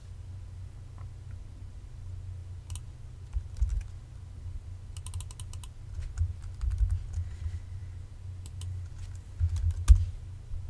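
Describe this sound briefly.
Sparse clicks and taps of a computer keyboard and mouse, a few at a time with pauses between, over a low hum.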